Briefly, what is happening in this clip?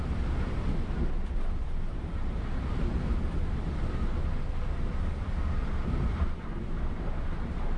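Steady, loud drone of a Volvo B8R diesel bus driving at speed on the highway: a deep, unbroken engine and road rumble with a hiss of tyre noise over it.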